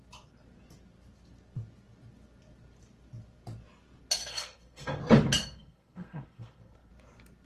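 A spoon scraping and clinking against a serving bowl as filling is scooped out, in a few small clicks. About four seconds in comes a louder clatter of dish and spoon as the bowl is handled and set down on the stove, then a few faint knocks.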